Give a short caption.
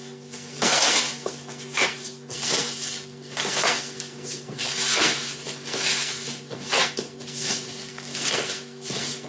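Cardboard and plastic packaging rustling and crinkling in irregular bursts as it is pulled away from a boxed cast-iron welding table top.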